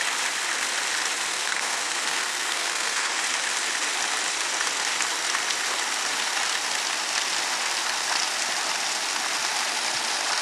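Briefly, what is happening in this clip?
Water falling and splashing steadily from a man-made waterfall: an even, unbroken hiss with no pauses.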